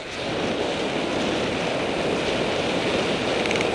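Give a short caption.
Wind rushing over the microphone of a bike-mounted camera on a fast downhill ride, mixed with tyre noise on rough asphalt.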